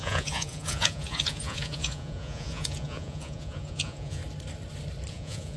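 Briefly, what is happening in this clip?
Small dogs playing and running through dry leaf litter.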